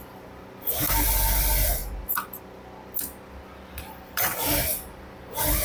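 Large steel tailor's shears clicking sharply several times while cutting a collar piece, with stiff paper-backed fabric rustling and scraping on the cutting table in two longer stretches, about half a second in and near the end.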